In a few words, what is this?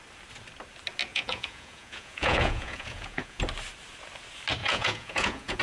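door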